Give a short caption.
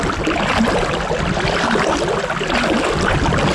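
Kayak paddle strokes in calm water.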